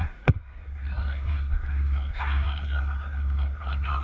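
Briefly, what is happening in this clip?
People talking and laughing aboard a catamaran.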